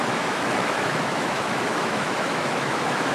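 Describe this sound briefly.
Small, rocky mountain creek rushing over boulders and riffles: a steady, even rush of water.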